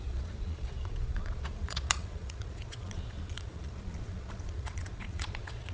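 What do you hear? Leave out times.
A cat crunching and chewing on a tortilla chip: scattered small crunches and clicks.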